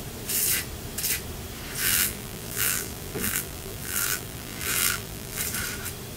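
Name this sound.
razor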